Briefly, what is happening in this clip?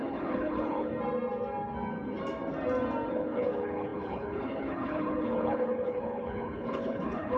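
Ring of eight Taylor church bells rung full circle by hand in change ringing, heard from the ringing room below, with one bell striking after another in a steady, continuous pattern.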